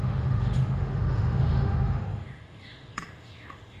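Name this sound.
train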